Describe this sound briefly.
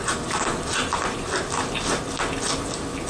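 Biting and chewing boiled corn on the cob.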